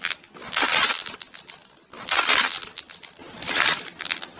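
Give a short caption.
Clay imitation doughnuts being squeezed and torn apart by hand.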